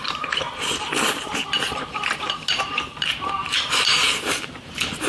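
A person eating from a ceramic bowl with chopsticks and a spoon: repeated light clinks of the utensils against the bowl, with short slurps and chewing at the rim.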